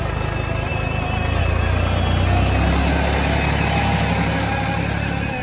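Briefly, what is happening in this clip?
Massey Ferguson 3060 tractor engine running under a front loader.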